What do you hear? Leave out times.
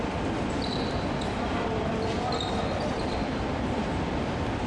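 Basketball shoes squeaking on a hardwood court as players jog and change direction.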